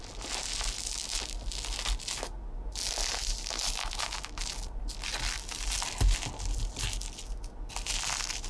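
Close-miked crackling and tearing of an airy soufflé omelette as chopsticks press into it and pull a piece away from it, in four stretches with short pauses between them. A single light knock comes about five and a half seconds in.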